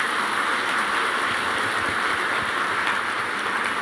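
Audience applauding, a steady even clatter of many hands clapping.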